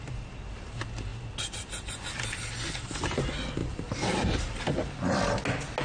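Hands fitting a driver's airbag module into a steering wheel. Rustling and light knocks start about one and a half seconds in and grow louder, with two sharp clicks near the end.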